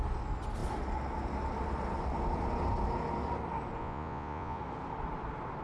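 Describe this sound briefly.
Classic diesel trucks driving past: the engine of a red tractor unit running loudly.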